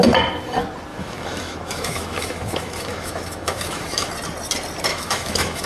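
A wire whisk stirring roux into boiling stock in a stainless steel stockpot, with light, irregular clinks and scrapes of metal against the pot. A couple of louder clinks come just after the start.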